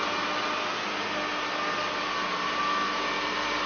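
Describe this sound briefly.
Electrolux Diamond Jubilee (model 1521) canister vacuum running steadily, a rush of air with a steady hum and whine, as its power nozzle is pushed back and forth over carpet.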